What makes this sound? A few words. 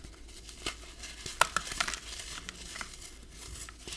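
sand crumbling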